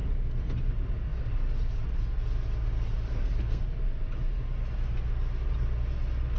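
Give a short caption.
John Deere 6506 tractor's engine running steadily, a low drone heard from inside the cab as the tractor drives.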